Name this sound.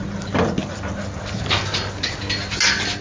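trailer gate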